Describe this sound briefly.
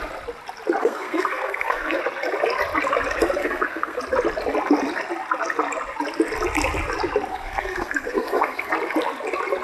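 Shallow forest stream running and gurgling past a low concrete bridge: a steady babble of water, with intermittent low rumbles underneath.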